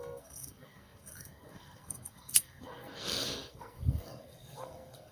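Tailoring scissors cutting through blouse fabric: a click about two and a half seconds in, then a longer hiss-like cut, the loudest sound here, with soft low thumps just after. Faint overall.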